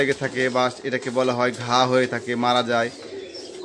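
Domestic pigeons cooing in a loft, under a man's voice that talks through most of the stretch and stops about three seconds in.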